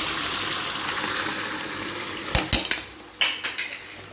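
Snake gourd sizzling in hot oil in a kadai. About two and a half seconds in come a few sharp knocks of a utensil against the pan, and after that the sizzling is quieter.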